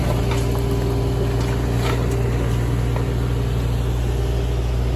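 Kubota U27-4 mini excavator's diesel engine running steadily, with a few faint knocks over it.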